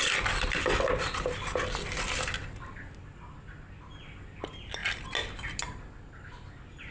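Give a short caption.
A spoon clattering and scraping in a mortar as blue crab salad is stirred and scooped out to serve.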